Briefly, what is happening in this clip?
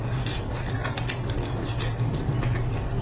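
Close-miked eating sounds: a crisp fried pancake torn by hand and bitten, its crust crackling in quick irregular clicks.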